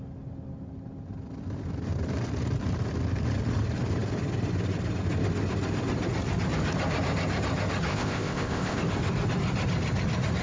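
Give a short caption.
D&S Odyssey soft-touch car wash heard from inside the car.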